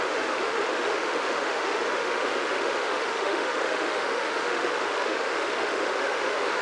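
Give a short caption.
Wide river flowing, a steady, even rush of water over its rippling surface.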